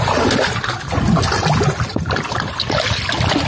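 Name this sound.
water splashing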